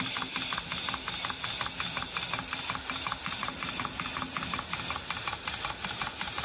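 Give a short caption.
Stuart Score model twin-cylinder steam engine running on compressed air: a rapid, even exhaust beat over a steady hiss of air.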